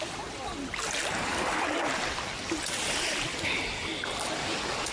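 Sea water sloshing and splashing around a person wading, with a few louder splashes about a second in.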